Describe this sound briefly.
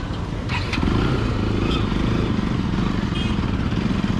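Bajaj Pulsar motorcycle's single-cylinder engine running as the bike pulls away and rides along the road.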